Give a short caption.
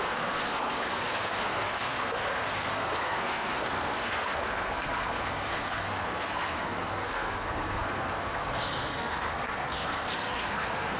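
Balland Brook floodwater running fast over the surface of a lane: a steady rushing of water.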